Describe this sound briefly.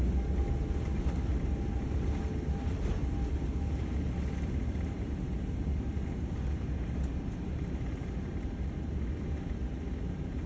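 Boeing 777-300ER's GE90 jet engines at takeoff power.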